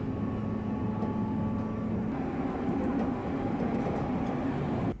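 Electric local train running on the JR Shin'etsu Main Line, heard from inside the car behind the cab: steady running noise with a hum and a few steady whining tones, one of which drops to a lower pitch about two seconds in. The sound cuts off suddenly near the end.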